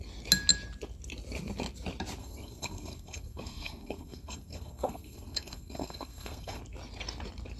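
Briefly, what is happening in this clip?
Close-miked chewing and biting of pan-fried pork potstickers, with many small mouth clicks and crunches throughout.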